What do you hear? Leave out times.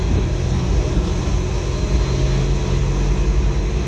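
Car engine running and road noise heard from inside the cabin while driving: a steady low rumble.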